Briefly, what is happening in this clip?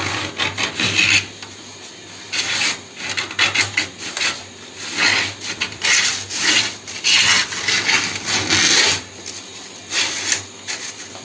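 A sewing-machine needle set in a homemade circle cutter scraping round and round on a Sunmica laminate sheet to score out a disc, in a long run of short, uneven scraping strokes with a couple of brief pauses.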